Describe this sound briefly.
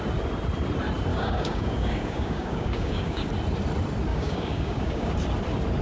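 City street ambience: a steady low rumble of traffic with a haze of general urban noise and faint voices.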